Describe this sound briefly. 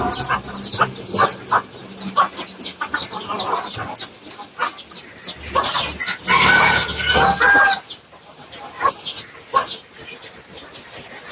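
Junglefowl calling.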